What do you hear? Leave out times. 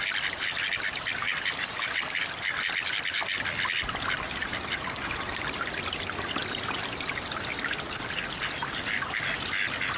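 Mallard quacking.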